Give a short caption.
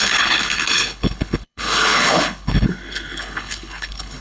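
Spatula spreading and smoothing cream over a layered sponge cake in irregular scraping strokes, the blade now and then scraping the plate.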